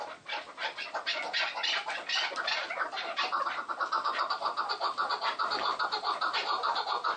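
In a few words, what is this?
chukar partridge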